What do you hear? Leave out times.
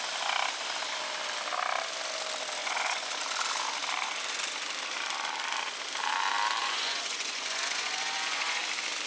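Several small moped engines idling together in a group.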